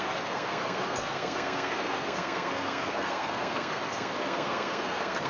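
Shallow brook running over stones: a steady, even rush of flowing water.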